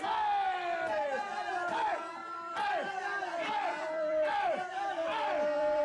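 A group of voices singing and yelling together without instruments, loud, with long held notes and falling whoops.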